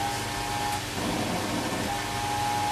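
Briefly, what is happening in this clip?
Two keyed Morse (CW) tones from the receiver's audio, near 800 Hz and steady in pitch: the half-watt Michigan Mighty Mite crystal transmitter's 3.579545 MHz color-burst carrier, heard as a beat note.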